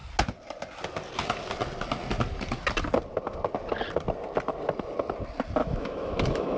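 Skateboard wheels rolling over concrete pavement, a steady rumble broken by many sharp clicks and clacks as the wheels cross cracks and joints.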